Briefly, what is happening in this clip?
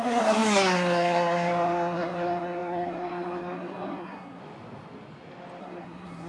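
Praga R1 racing car passing at speed.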